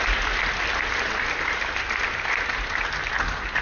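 Audience applauding, a dense patter of many hands clapping that begins to thin out near the end.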